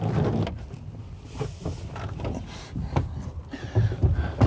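Truck cab door and handling noises: scattered clunks and knocks as someone climbs into a lorry cab, with a loud thump near the end.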